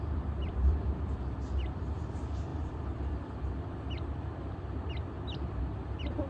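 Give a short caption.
Teetar (francolin) chicks peeping.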